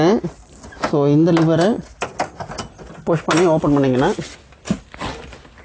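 A man talking, with sharp clicks and knocks from the seat's metal clamp latches being released and the seat lifted up to open the engine bay underneath.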